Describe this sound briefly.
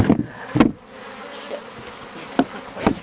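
Honeybees buzzing loudly around an open hive, their pitch bending as they fly past. Over the buzz come repeated knocks and clunks of the wooden hive lid and box being fitted.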